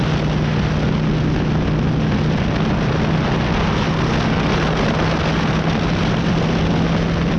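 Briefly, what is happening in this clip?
Honda Shadow cruiser motorcycle's V-twin engine running steadily while riding, under a constant rush of wind on the helmet-mounted microphone.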